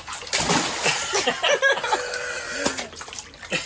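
Water splashing and sloshing in a small inflatable paddling pool as a child moves about in it, a run of splashes starting about half a second in.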